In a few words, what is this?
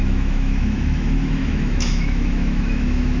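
bus engine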